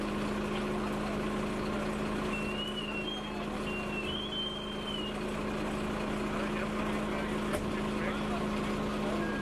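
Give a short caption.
Fire truck diesel engine running steadily, a constant low hum.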